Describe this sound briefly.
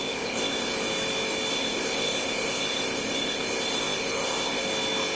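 Steady electrical hum with hiss: background noise of the recording with a few constant high tones, unchanging throughout.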